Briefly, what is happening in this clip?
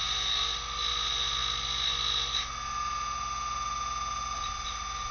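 Silca Flash 008 key duplicator running, its cutter milling a brass KW1 key blank across its full length to depth one, traced from a space and depth key.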